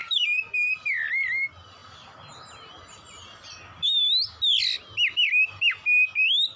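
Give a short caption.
Oriental magpie-robin (kacer) singing: five bouts of loud, varied whistled phrases made of quick rising and falling notes, separated by short pauses, over a faint steady hum.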